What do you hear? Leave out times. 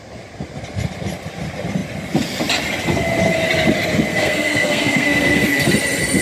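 A Southern multiple-unit passenger train passing close by, its wheels clattering rapidly over rail joints and points, with a thin, high, steady wheel squeal.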